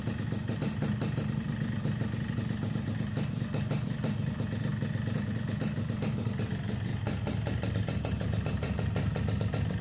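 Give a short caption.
Yamaha RX-King's two-stroke single-cylinder engine idling steadily. The piston has been heat-expanded and pressed to take up a worn, loose cylinder bore, so the harsh rattle is reduced, though a slight one normally still remains.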